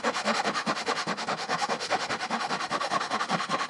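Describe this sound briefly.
A 2p coin scratching the scratch-off coating off a paper poster in rapid, even back-and-forth strokes.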